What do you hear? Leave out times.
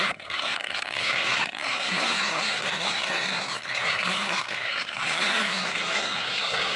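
Plastic toy truck loaded with sugarcane being dragged on a string through dry grass and straw.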